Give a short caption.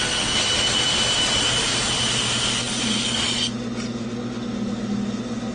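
Bandsaw blade cutting through a thick wooden block.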